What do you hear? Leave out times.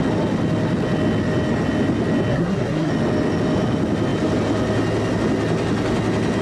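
Bell UH-1 Huey helicopter: steady turbine and rotor noise with fixed high tones, heard inside the cabin.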